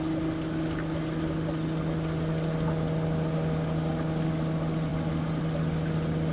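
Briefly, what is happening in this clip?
Steady electric hum of a bass boat's trolling motor holding the boat along the shore.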